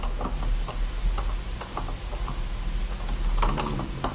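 Computer keyboard keys being typed, a run of short, irregular clicks, over a steady low electrical hum from the microphone.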